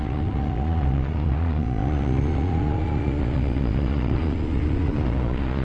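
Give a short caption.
ATV (quad bike) engine running under way, its pitch rising and falling several times as the throttle opens and closes.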